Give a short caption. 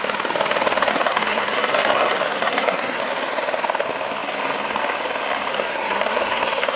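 Helicopter flying over with a load of cement hanging from a long sling line: a steady rotor and engine noise that grows louder and eases off a little as it passes.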